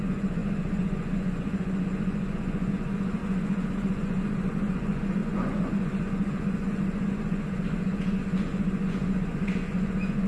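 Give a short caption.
Go-kart engine idling steadily: one constant low hum that never revs up.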